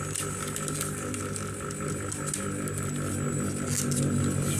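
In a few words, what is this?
printer drum unit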